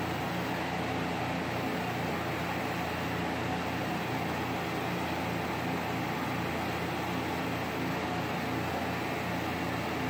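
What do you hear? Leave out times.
Gas torch flame burning steadily against a bronze sculpture, a constant rushing noise that does not change, as the metal is heated to take a patina.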